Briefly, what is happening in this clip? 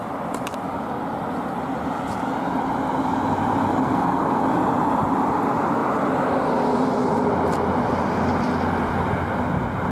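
Outdoor road traffic noise.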